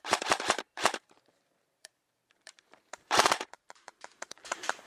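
KWA AEG3 ERG electric airsoft rifle firing in quick bursts: a short string of shots at the start, one more about a second in, then after a pause a fast burst a little past three seconds, followed by fainter scattered ticks.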